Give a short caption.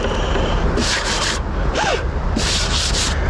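Rubbing, rustling and scraping as a Starlink satellite dish and its coiled cable are handled and lifted out, the dish's plastic and the cable rubbing against each other.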